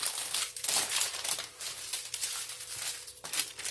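Plastic packaging crinkling and rustling as hands handle a clear plastic bag of small bagged diamond painting drills. A single sharp tap comes near the end.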